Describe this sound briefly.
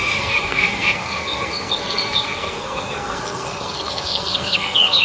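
Small birds chirping in a busy chorus of short, high calls.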